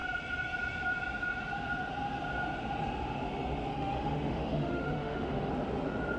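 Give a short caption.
TTC Line 2 T1 subway train pulling out of the station on the far platform: a steady rumble with a motor whine in a few held tones.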